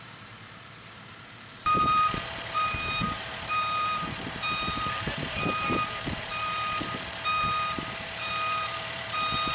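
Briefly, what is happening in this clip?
SkyTrak telehandler's diesel engine running with its reverse alarm beeping steadily as the machine backs up, with a few knocks along the way.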